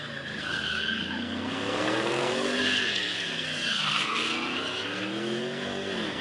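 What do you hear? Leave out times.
A car engine revving hard.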